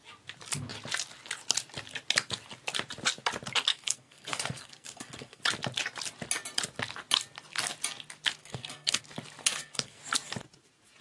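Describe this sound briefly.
Bread dough being kneaded by hand in a metal bowl.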